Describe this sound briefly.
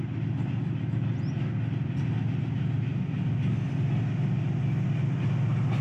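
GEU-40 diesel-electric locomotive hauling a loaded coal train through at speed.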